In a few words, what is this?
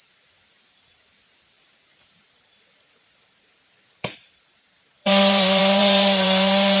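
chainsaw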